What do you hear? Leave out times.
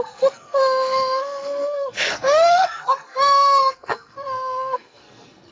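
A person making high-pitched whimpering, whining vocal sounds rather than words.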